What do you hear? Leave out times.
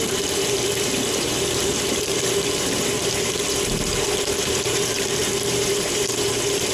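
Water pouring from the fill inlet of a Hotpoint HTW240ASKWS top-load washer into its stainless steel basket and onto the clothes, a steady splashing rush over a steady hum as the washer fills.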